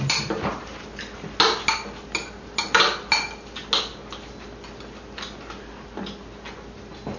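Chopsticks and spoons clinking against ceramic bowls and plates during a meal: a scattered run of sharp clinks, busiest in the first four seconds and thinning out after.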